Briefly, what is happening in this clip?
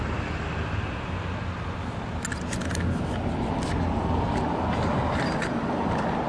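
Outdoor heat pump units running: a 1994 Lennox Elite Series HP-25 starting up in heat mode, its compressor humming and its condenser fan rushing, alongside a neighbouring Lennox heat pump running in defrost.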